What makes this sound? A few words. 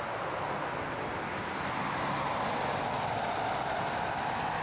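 diesel locomotive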